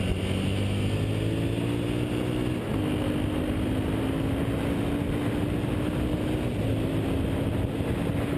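Yamaha XT660's single-cylinder engine pulling hard under acceleration, its pitch climbing and stepping down at two upshifts, about two and a half and six and a half seconds in. Steady wind rush over the microphone at speed.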